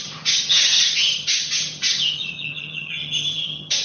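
A pet bird calling loudly: a run of short, sharp, high calls, then one longer call of about two seconds, and a short call near the end.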